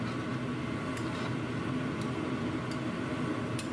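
Steady whir of a kitchen exhaust hood fan over a cast iron pot of frying pork fat, with a few light clicks of a metal spoon against the pot as the pork belly is stirred.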